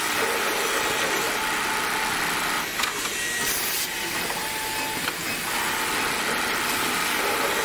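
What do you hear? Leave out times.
Automatic elastic band cutting-and-joining sewing machine (JYL-B6050-XJ) running: a steady mechanical whine whose tones shift now and then, broken by a few short noisy bursts.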